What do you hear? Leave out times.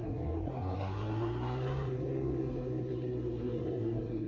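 2022 Honda CB300R's single-cylinder engine through a Two Bros Hurricane slip-on exhaust, heard onboard.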